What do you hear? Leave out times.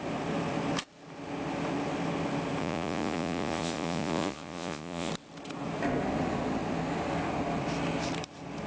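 Excavator's diesel engine running steadily, a low hum with a clear pitch, as its boom holds a steel wind-turbine tower section.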